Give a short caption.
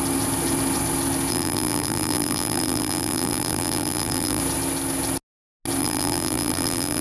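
Chinese mini lathe running steadily, its motor and drive giving a constant hum with a high whine, as a cutter spinning in the chuck mills a brass part held in a toolpost vice.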